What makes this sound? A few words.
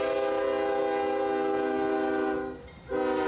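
train horn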